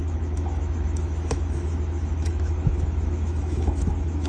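A few faint plastic clicks and rustles as a sleeved photo card is handled in a rigid plastic top loader, over a steady low hum.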